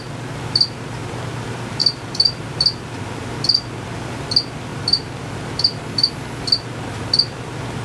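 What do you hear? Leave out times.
Male cricket chirping.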